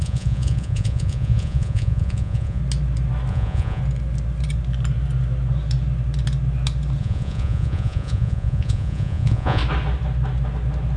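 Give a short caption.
Small metal clicks and ticks of a screwdriver driving small bolts into the threaded holes of a metal servo block, with handling of the parts, over a steady low hum.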